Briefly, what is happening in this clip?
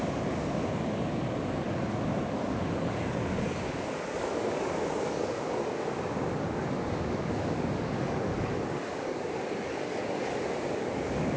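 Ocean surf breaking and washing up a sandy beach: a steady, continuous rushing wash of small waves.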